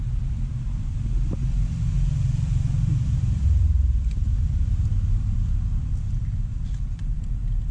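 Heavy low rumble of road traffic on the bridge overhead, swelling about one to four seconds in. A few faint metallic clicks come through as pliers unhook a lure from a landed red snapper.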